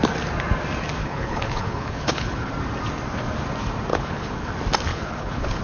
WLD: Calgary, Christ Church Bells
World Listening Day, Christ Church, Calgary, Handbells, bells, soundscape